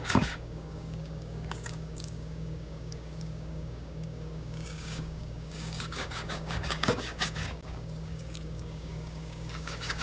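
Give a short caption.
A dull kitchen knife scraping and sawing at red snapper fillets on a cutting board, in several short bursts of strokes, over a steady low hum.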